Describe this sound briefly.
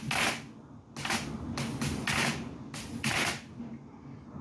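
High-voltage sparks from a 200 kV voltage multiplier arcing.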